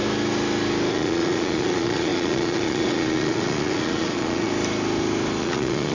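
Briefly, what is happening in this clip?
A steady low hum of a few held tones over a hiss.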